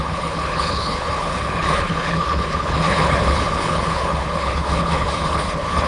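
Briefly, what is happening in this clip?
Gotway MSP electric unicycle riding at steady speed: the hub motor gives a steady high whine over a constant rumble of tyre and wind noise on the microphone.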